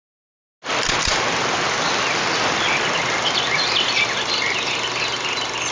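Two sharp clicks in quick succession, then a steady hiss with faint, scattered high chirps.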